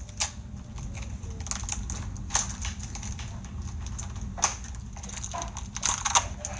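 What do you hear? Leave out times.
Shiny foil-plastic wrapper crinkling and crackling as it is handled, in irregular bursts of sharp crackles with a few louder ones.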